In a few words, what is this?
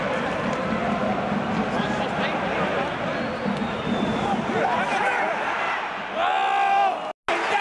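crowd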